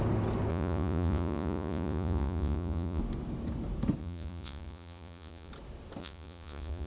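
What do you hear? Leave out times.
Honda Civic heard from inside the cabin while driving: engine and road rumble rising and falling as the car speeds up and slows down, with scattered faint clicks.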